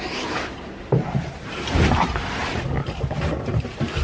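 Rustling and knocks as a person climbs into the driver's seat of an old Mini Clubman estate. There is a sharp knock about a second in and a louder burst of movement about two seconds in.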